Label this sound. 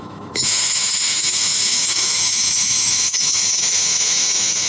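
laser welder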